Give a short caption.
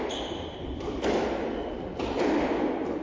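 Squash rally.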